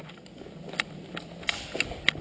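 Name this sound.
footsteps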